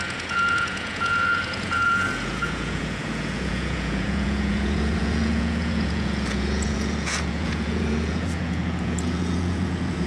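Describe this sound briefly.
Vehicle reversing beeper sounding a steady series of evenly spaced high beeps over a low, steady engine rumble.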